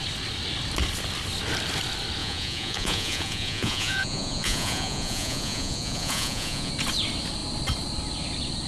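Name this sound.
digging tool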